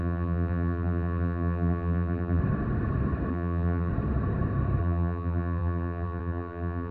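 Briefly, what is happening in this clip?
Motorcycle running at road speed, its engine and the wind noise heard through the bike-mounted camera's microphone.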